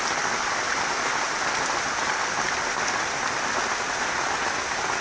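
Heavy rain falling steadily: an even hiss with scattered drip ticks.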